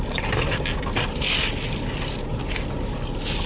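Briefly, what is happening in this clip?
Steady low rumble inside a car's cabin, with a few faint clicks and rustles.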